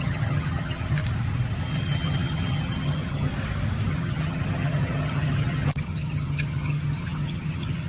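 Steady low rumble of outdoor background noise. It breaks off for an instant about six seconds in, then carries on a little quieter.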